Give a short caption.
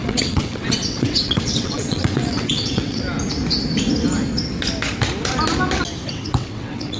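Basketball bouncing on a hard court during play: many sharp bounces scattered through, with players' voices calling out.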